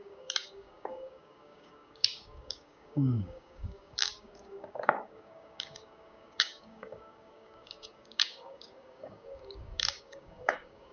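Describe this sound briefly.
Small kitchen knife shaving the skin off a raw sweet potato.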